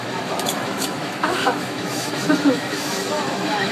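Indistinct voices over steady shop background noise, with a few small clicks about half a second to a second in.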